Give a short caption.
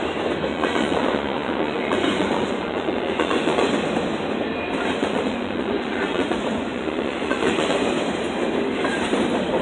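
Empty intermodal double-stack well cars of a freight train rolling past: a loud, steady rumble and clickety-clack of steel wheels on rail.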